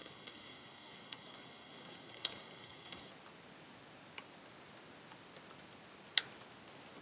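Typing on a computer keyboard: faint, irregular key clicks, with a couple of louder keystrokes along the way.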